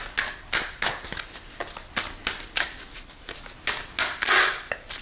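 Tarot deck being shuffled by hand: a run of short, irregular card taps and slaps, a few a second, with one louder snap about four seconds in.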